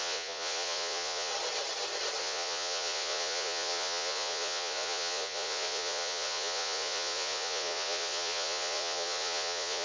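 P-SB11 spirit box sweeping through radio stations, giving a steady hiss of static.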